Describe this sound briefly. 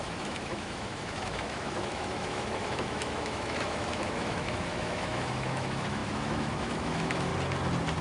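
Steady rain falling.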